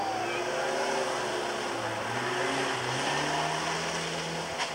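A rally car's engine working hard on a stage: the engine note rises in steps and dips as the throttle and gears change through a bend. There is a short sharp crack near the end.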